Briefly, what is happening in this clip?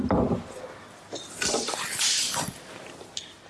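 Large pine panel being handled on a workbench.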